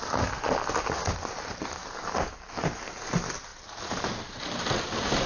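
Plastic stretch wrap being pulled and torn off a shipping carton, with irregular crinkling and crackling.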